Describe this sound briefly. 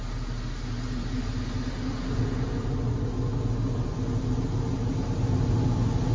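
Automatic conveyor car wash equipment heard through the closed cabin of a car.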